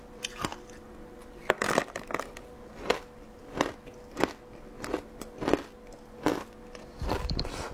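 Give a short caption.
Close-miked crunching and chewing of shaved ice.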